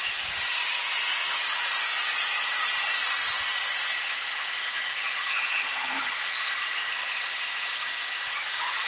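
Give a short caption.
Corded Black+Decker drill running steadily with a sanding pad pressed on a wet plastic headlight lens: an even whir with a thin high whine.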